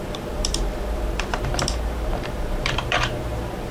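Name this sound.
computer keyboard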